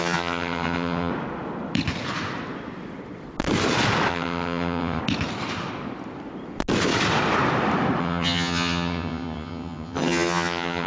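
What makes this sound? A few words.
firework cake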